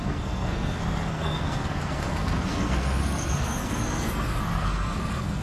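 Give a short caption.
Road traffic on a busy city road, with buses and cars driving close past: a steady, noisy rumble.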